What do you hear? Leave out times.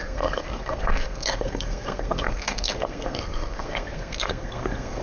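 A person chewing and slurping instant noodles and enoki mushrooms: wet mouth sounds and small clicks throughout.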